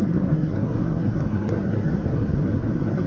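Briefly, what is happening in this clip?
Boeing 737-700's CFM56-7B turbofan engines at takeoff thrust, heard from inside the cabin over the wing: a loud, steady roar with a steady hum under it through the takeoff roll and lift-off.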